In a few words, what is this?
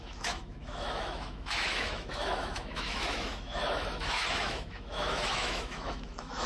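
concrete screed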